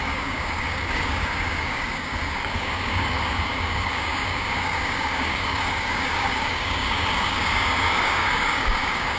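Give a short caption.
Shallow surf washing and rushing around a camera at water level, with wind rumbling on the microphone. The wash swells now and then, and a few sharp knocks come through.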